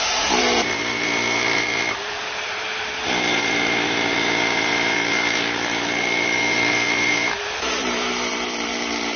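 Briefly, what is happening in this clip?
Parkside PBH 1500 F6 1500 W SDS-plus rotary hammer in chisel-only mode, driving a chisel into a concrete block.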